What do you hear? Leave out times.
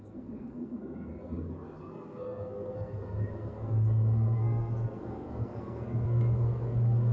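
Wake boat's 6.2-litre Raptor 440 V8 inboard pulling away with full ballast.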